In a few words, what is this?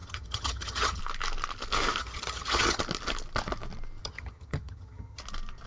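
plastic wrapper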